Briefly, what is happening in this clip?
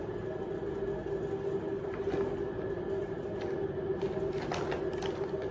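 A steady, even motor hum, with a few light clicks and taps as make-up cases and tools are handled.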